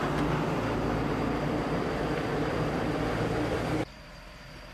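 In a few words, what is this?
traffic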